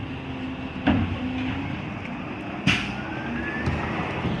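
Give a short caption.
International garbage truck with a Labrie Automizer side-loader body running as it pulls away, its engine a steady low drone.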